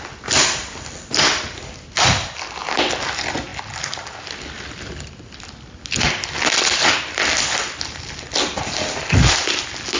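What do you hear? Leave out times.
Hands squeezing and kneading a thick slime full of small foam beads, making wet squishing and crackling.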